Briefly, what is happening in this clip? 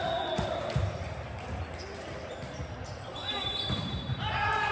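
Indoor volleyball rallies in an echoing gym: players shout and call to each other, the ball is struck with sharp smacks, and sneakers give short high squeaks on the hardwood court.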